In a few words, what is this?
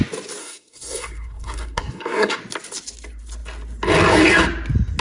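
file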